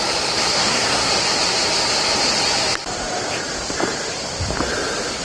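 Steady rush of river water, cut off abruptly with a click a little past halfway. After that there is a quieter outdoor hush with a few soft rustles.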